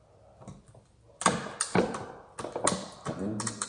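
Sharp clicks and taps of an air rifle being loaded, a pellet set into the breech by hand, starting about one and a half seconds in.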